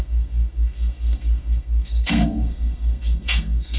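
A plastic clothes hanger is hooked onto a metal clothing rack, making a few light clicks near the end. Under it runs a steady low pulse, about four beats a second, and a brief vocal sound comes a little past halfway.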